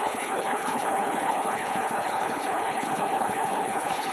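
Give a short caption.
Electric railcar's onboard air compressor running steadily with a machine hum.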